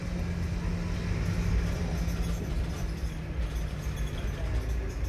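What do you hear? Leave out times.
Interior of a moving ADL Enviro 300 single-deck bus.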